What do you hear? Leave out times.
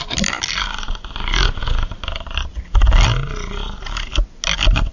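Close-miked crackling clicks, rubbing and scraping on a microphone, many sharp clicks scattered throughout.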